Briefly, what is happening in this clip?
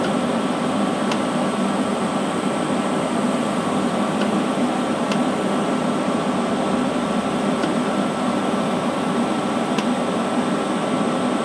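TIG welding arc on a steel tube joint: a steady hiss with a faint ticking now and then.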